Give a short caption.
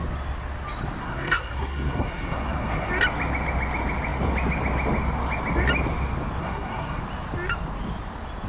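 Birds calling.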